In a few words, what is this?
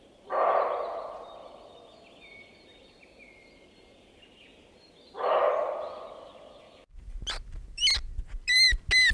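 birds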